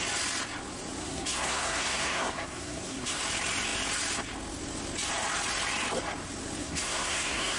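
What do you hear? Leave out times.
Everlast 82i plasma cutter's torch on a CNC plasma table, cutting steel with a loud hiss.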